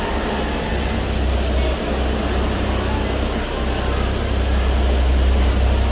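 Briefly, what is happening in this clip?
Steady low rumble of a cable car gondola running through its station, heard from inside the cabin.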